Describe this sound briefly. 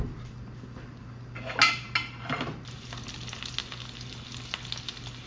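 Sausage and rice cake skewers (sotteok-sotteok) sizzling as they fry in oil in a pan.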